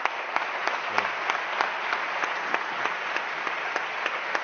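An audience applauding: dense, steady clapping with some sharper single claps standing out.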